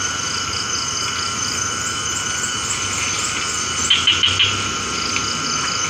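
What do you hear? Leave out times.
Steady rainforest chorus of insects and frogs, several high, even drones layered together.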